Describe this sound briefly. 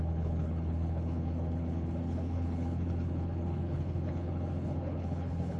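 A road vehicle's engine and road noise heard inside the cabin while driving: a loud, steady low hum whose engine note shifts a few times.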